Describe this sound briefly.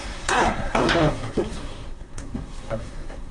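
Knocks and rubbing as a metal intake pipe is pushed and twisted into its rubber hose coupler.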